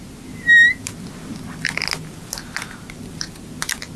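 A short squeak of a marker pen on a glass board, then a series of small sharp plastic clicks and taps as marker pens are handled and capped.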